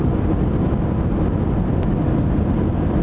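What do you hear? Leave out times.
Steady cabin noise inside a Boeing 737-800 airliner: the even roar of its CFM56 jet engines and airflow, heaviest in the low end.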